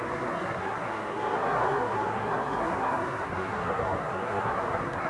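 Distant Boeing 747 cargo jet coming in on approach: a steady jet engine noise with a few faint held tones through it.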